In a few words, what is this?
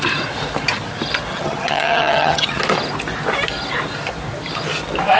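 goat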